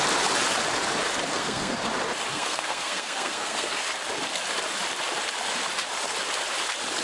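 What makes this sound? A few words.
water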